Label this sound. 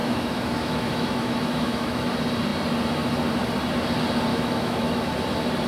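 mechanical hum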